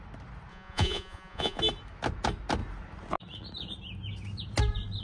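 Nissan Rogue horns tapped in short beeps: a run of about seven quick honks, then an abrupt change to a newer Rogue with birds chirping in the background and one louder honk near the end.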